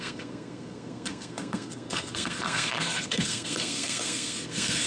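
Vinyl tape being laid onto a foam RC plane wing: crackles and clicks as the tape is handled and pressed down, then a steady hiss of hands rubbing it flat along the wing near the end.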